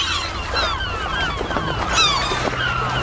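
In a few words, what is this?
gull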